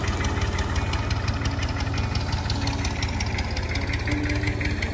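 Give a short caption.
An engine running steadily at idle, with a rapid, even pulsing.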